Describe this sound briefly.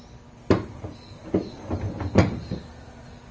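Hard plastic knocks and clicks as the Makita DVC750LZ cordless vacuum is put back together, its plastic tank and motor head fitted and latched. About five short, sharp knocks come at irregular intervals.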